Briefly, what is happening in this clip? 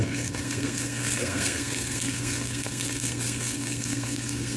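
Beaten eggs sizzling and crackling in butter in a small wok on a gas burner as the pan is swirled and tilted.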